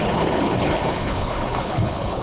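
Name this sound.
machine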